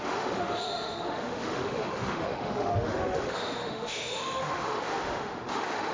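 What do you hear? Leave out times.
Squash rally: the rubber ball repeatedly smacking off racket strings and the court walls, with short high squeaks of shoes on the wooden court floor, all ringing in the hall.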